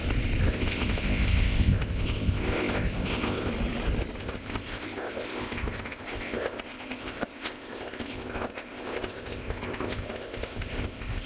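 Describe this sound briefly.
Mountain bike rolling along a narrow rocky dirt trail: tyres on gravel and stones.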